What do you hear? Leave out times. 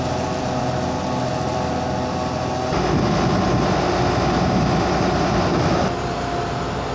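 Mobile crane's diesel engine running steadily under load while lifting a wind turbine rotor.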